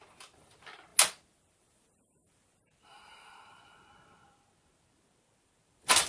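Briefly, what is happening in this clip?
Replica katana handled in iaido draws: a few light clicks.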